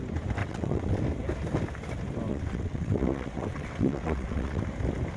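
Wind buffeting the microphone on a moving motorcycle: a steady, rough low rumble.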